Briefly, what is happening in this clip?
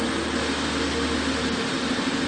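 Class 185 diesel multiple unit's engine running steadily as the train pulls away, a low drone under a broad rush of noise.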